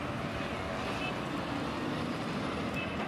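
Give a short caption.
Heavy fire rescue truck driving along a street: steady engine and road noise.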